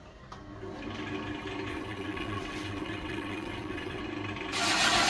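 Wood lathe starting up about half a second in, its motor running up to a steady hum as the coconut palm log spins up. Near the end a turning tool bites into the spinning log with a sudden, loud, rough cutting noise.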